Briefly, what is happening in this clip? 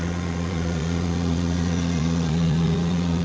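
Kubota compact tractor's diesel engine running steadily at working revs while the front loader digs into a dirt pile and the tractor drives off.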